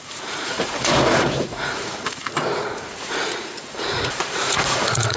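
A small door covering a cave entrance being unfastened and opened by hand: one sharp knock about half a second in, then a few lighter clicks and knocks near the end.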